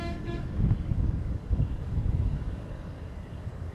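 A vehicle horn gives one short toot at the start, followed by a low rumble of road traffic.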